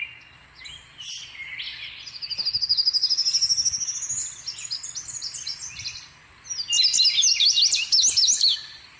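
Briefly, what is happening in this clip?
Male indigo bunting singing.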